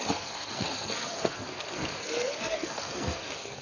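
Swimmers splashing in a pool, with continuous irregular water splashes from kicking close by, and voices in the background.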